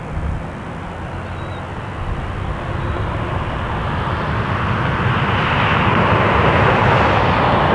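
Boeing 737 MAX 8 on final approach, gear down, its CFM LEAP-1B jet engines growing steadily louder as it comes in.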